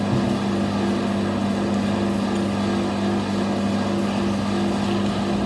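Steady low machine hum with a fainter tone above it that pulses on and off; now and then a faint click as small plastic Lego pieces are handled.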